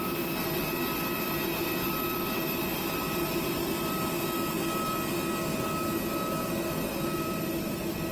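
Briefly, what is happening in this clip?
Airbus A320-216's CFM56 turbofan jet engines running steadily.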